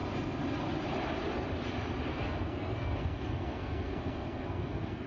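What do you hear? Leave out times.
Boeing 737-800 jet engines (CFM56-7B turbofans) on landing approach, getting much louder as the airliner comes in low and passes close. The pitch drops as it goes by, and the engines keep running loudly as it touches down and rolls along the runway.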